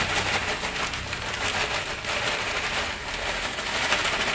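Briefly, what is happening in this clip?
Rustling and crinkling of a woven plastic sack and loose potting medium being handled.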